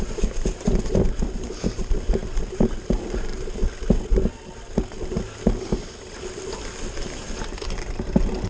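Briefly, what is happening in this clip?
Cyclocross bike ridden hard over bumpy grass and dirt, with a low rumble of tyres on rough ground and the frame and handlebars rattling and clacking at each bump.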